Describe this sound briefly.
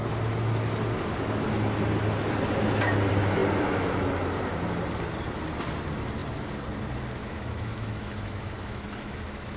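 Egg batter sizzling on a flat-top griddle.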